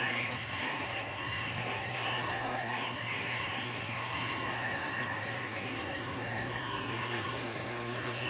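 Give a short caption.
Electric dog-grooming clippers running with a steady hum, cutting a Yorkshire terrier's coat.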